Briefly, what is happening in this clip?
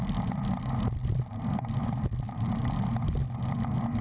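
Wind buffeting a bicycle-mounted action camera's microphone at racing speed: a loud, steady low rumble.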